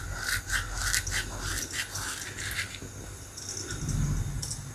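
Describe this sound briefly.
Ajwain (carom) seeds being crushed and rubbed between the palms.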